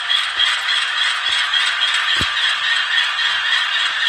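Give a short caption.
ESU LokSound V5 Micro decoder sound of a GE Dash 8-40BW diesel, played through a tiny sugar-cube speaker in an N scale locomotive: the engine running steadily with a thin, rattly tone.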